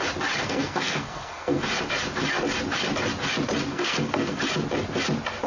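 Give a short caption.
Hand bench plane shaving wooden boat framing in quick repeated back-and-forth strokes, taking down high spots to fair the frame.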